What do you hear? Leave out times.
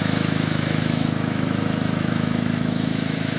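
Small engine of a motorized turf-laying carrier running steadily as it unrolls turf, its pitch wavering slightly and slowly fading as it moves away.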